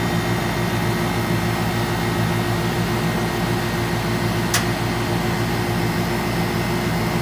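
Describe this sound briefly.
Steady mechanical hum holding a few fixed tones, like a running fan or air-conditioning unit.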